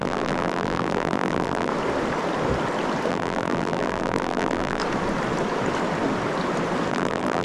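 Creek water running over riffles and rocks: a steady rush.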